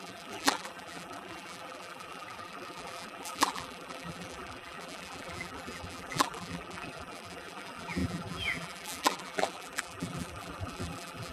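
Tennis balls struck hard by a racket on serves: about five sharp pops, roughly three seconds apart, with a few fainter knocks between them.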